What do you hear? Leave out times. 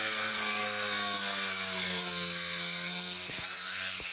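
Angle grinder with a cut-off disc spinning up with a high whine.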